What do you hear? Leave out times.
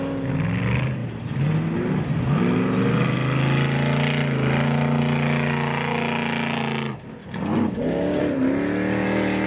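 Off-road desert race trucks' engines revving hard as they power past one after another, the engine note climbing and falling again and again with the throttle, over the rush of tyres on dirt.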